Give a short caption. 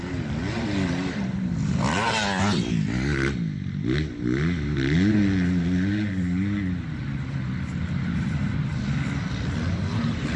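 Dirt bike engine revving up and down as a motocross bike rides the track jumps, its pitch rising and falling over and over.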